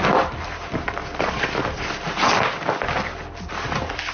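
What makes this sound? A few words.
footsteps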